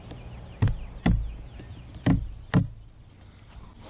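Hammer driving a nail through a paper target and cardboard into an oak board: four sharp blows, in two pairs.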